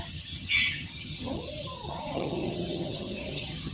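Cat calling in a face-off with another cat over food: a short hissing burst about a second in, then a wavering meow-growl that rises and falls and settles into a low held tone.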